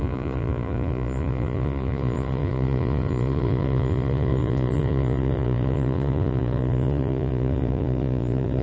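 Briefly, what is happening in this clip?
Lakeshore ambience in three abruptly cut sections.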